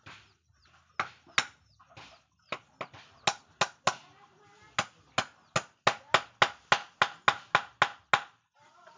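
Hammer striking the teak slats of a small louvre frame, nailing them together: a series of sharp knocks, a few at a time at first, then a quick run of about three blows a second, ending with one last knock near the end.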